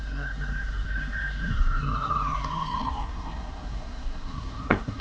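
A faint wailing siren: one long tone that holds high, slowly falls, then rises again near the end. Two short clicks about five seconds in.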